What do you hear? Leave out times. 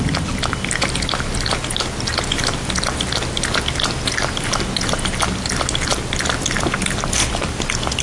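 Havanese puppy making rapid, irregular clicks and taps, typical of gnawing or scrabbling at the bars of its pen.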